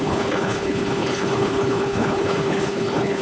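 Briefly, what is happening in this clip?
Steel rebar hot-rolling mill running, with red-hot bar passing through the roll stands. It makes a loud, steady mechanical din with a constant hum, and scattered metallic clicks and knocks on top.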